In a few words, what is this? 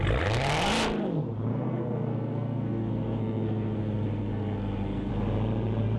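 car engine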